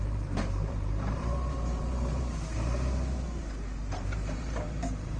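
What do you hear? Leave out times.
JCB 3DX backhoe loader's diesel engine running under load, its pitch rising and falling in steps as the backhoe arm works, with scattered sharp knocks and clanks.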